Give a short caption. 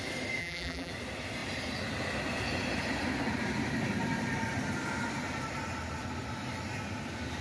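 Double-stack intermodal freight cars rolling past: a steady rumble and clatter of steel wheels on rail. Faint high wheel squeals come and go.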